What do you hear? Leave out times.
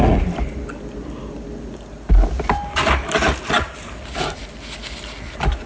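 Eating sounds: a fork scraping and clicking against a takeout container, with several sharp knocks and taps.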